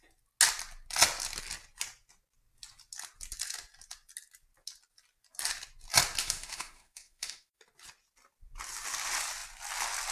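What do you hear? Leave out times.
2020 Panini Donruss Optic football card pack wrappers being torn open by hand: foil-and-plastic packaging crinkling and ripping in repeated bursts, with short pauses between.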